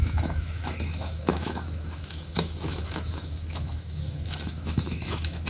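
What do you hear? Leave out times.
Plastic basket-weaving wire rubbing and clicking as hands pull the strands of a woven knot tight: faint scattered ticks and crinkles over a low steady hum.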